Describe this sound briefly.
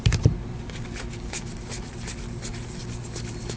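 Donruss basketball trading cards being flipped through by hand, the card stock sliding and flicking against itself.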